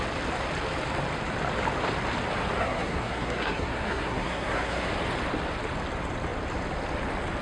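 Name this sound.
waves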